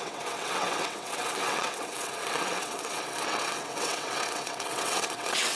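Stick-welding arc from a 6010 electrode crackling and spitting steadily as it is pushed into steel plate to gouge it.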